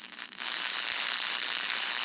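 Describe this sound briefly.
Weller 100/140 soldering gun with a home-made copper-wire tip running with a small neodymium magnet at the tip, making a loud, harsh buzz while the magnet is heated and weakened by the alternating current.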